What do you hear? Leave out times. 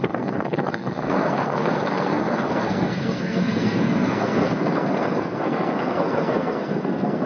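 Autogyro engine and propeller running at takeoff power as it rolls, lifts off and climbs away.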